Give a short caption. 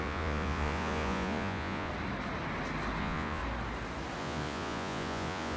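Street ambience: a steady rushing wash of road traffic.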